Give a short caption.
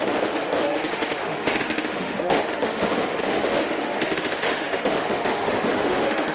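Many fireworks rockets and firecrackers going off at once: a dense, unbroken crackle of rapid bangs and pops.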